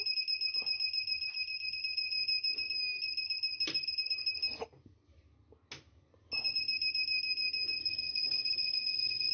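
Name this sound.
embroidery machine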